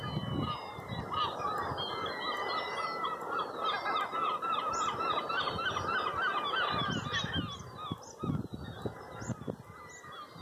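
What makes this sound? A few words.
seabirds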